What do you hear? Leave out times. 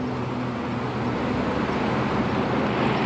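A convoy of fire engines and fire brigade vans driving past one after another, engines and tyres rising and falling as each vehicle goes by.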